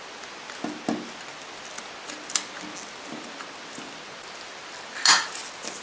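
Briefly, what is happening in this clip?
Small plastic parts of a Dodge Viper SRT-10 ACR model car handled and pressed together by gloved fingers: faint ticks and rustles.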